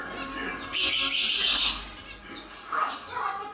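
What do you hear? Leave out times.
Small caged finches singing.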